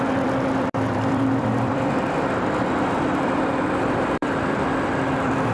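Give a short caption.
Boat engine running steadily, a constant hum under a broad rushing noise, with the sound cutting out for an instant several times.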